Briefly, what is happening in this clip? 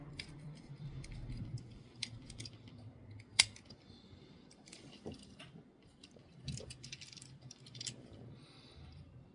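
Small clicks and taps of a precision screwdriver and hands working a diecast model car apart.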